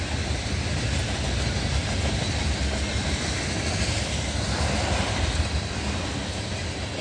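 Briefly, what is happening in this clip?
Freight train's tank cars and covered hoppers rolling past on steel wheels, a steady rumble on the rails.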